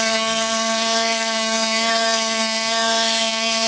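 Pneumatic air scribe buzzing steadily at one unchanging pitch as it chips rock matrix away from fossil dinosaur bone.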